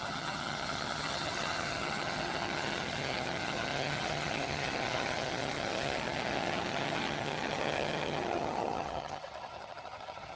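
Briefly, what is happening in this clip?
Pickup truck engine revving hard under load while its tyres spin and churn through deep snow, with a loud rushing hiss of thrown snow.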